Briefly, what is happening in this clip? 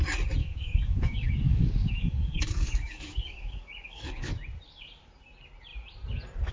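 Metal spatula scraping and knocking on the floor of a clay cob oven as zucchini burgers are turned and moved, in short repeated scrapes.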